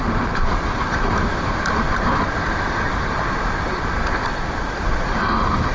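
Steady low rumble of wind and surf at the rocky seashore, with a few faint clicks.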